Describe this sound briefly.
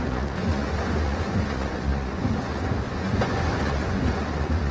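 Heavy rain falling on a moving car, a dense steady patter with many small sharp drop hits and a low rumble underneath.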